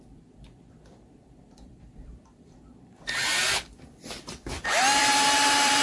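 Handheld electric drill: a short burst about three seconds in, a few light clicks, then a longer steady run from about four and a half seconds in, its whine rising briefly as the motor comes up to speed.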